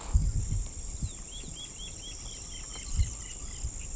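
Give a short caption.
Outdoor field ambience.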